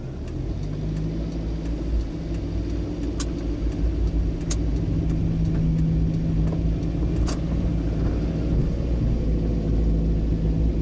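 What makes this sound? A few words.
car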